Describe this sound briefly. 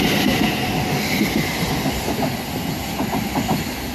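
Class 701 Aventra electric multiple unit pulling away from a station. Its traction motors whine in a pitch that climbs as it gathers speed, while the wheels click rhythmically over rail joints as the carriages pass.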